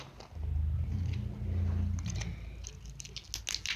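Handling noise close to the microphone: a low rubbing rumble for about two seconds as the small plastic toy figures are held and moved near the device, then a few light plastic clicks and taps near the end.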